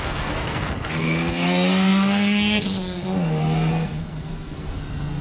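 Car engine accelerating, its pitch climbing for about two seconds, then dropping about halfway through and running on steadily at a lower pitch.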